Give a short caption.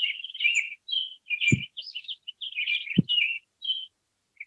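Songbirds chirping and twittering almost without pause, a busy run of short high calls, with four brief low thumps scattered through.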